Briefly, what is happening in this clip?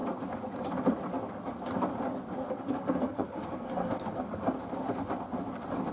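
Samsung WW90K5410UW front-loading washing machine in its main wash, the drum turning and tumbling the wet load: water sloshing and clothes dropping in an uneven, continuous churn.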